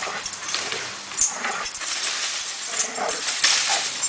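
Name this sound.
dog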